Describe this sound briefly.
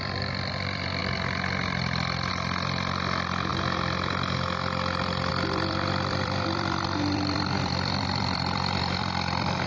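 Farm tractor's diesel engine running steadily while pulling a plow through a flooded paddy field.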